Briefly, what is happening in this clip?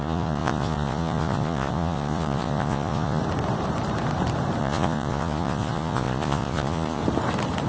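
Steady light rain, with scattered ticks of drops hitting an umbrella overhead and footsteps on wet pavement.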